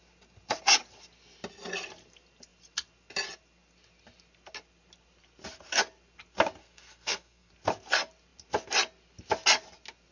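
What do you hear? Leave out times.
Kitchen knife slicing raw squid on a plastic cutting board: about two dozen sharp knocks at an uneven pace as the blade comes down through the flesh onto the board, with a couple of longer scrapes of the blade across the board.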